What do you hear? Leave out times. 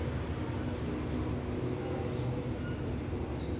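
Passenger coaches of an express train rolling past the platform: a steady low rumble.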